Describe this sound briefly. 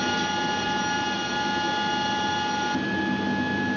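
Steady whine and hum of aircraft machinery in a C-5 Galaxy cargo hold, several high steady tones over a rumble.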